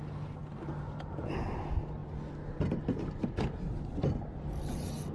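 A few sharp knocks and clicks of rod and tackle being handled as a small crappie is lifted from the water and swung into a fishing kayak, over a steady low hum. The loudest knock comes about four seconds in.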